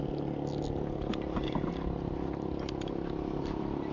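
Small boat engine running steadily at low trolling speed, with scattered clicks and knocks of handling aboard the boat.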